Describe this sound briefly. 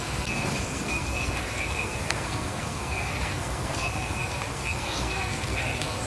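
Outdoor wetland ambience: a steady low rumble with many small birds calling and singing in the background.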